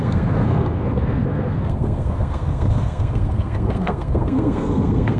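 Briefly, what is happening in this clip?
Strong wind buffeting the microphone on a sailboat under way, with water rushing past the hull underneath; a steady, heavy roar with a few faint ticks from the rigging.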